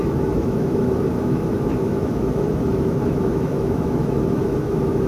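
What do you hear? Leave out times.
Steady low background hum with a faint constant tone, unchanging throughout, with no distinct events.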